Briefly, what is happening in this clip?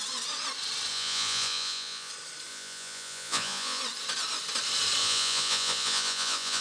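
LS1 V8 cranking on the starter, trying to fire but not catching, while starting fluid hisses from an aerosol can sprayed into the intake.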